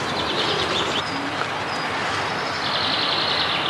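Outdoor ambience: a steady background hiss with birds twittering faintly in two short spells, about half a second in and again around two and a half seconds in.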